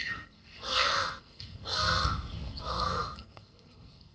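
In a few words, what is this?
crow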